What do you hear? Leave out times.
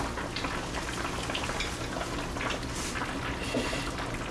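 Tuna kimchi stew bubbling faintly in an earthenware ttukbaegi on a gas burner, a scatter of small pops and crackles.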